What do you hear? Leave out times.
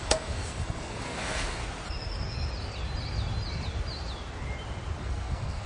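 Songbirds singing in short repeated phrases, some falling in pitch, over a low steady rumble, with a few faint clicks.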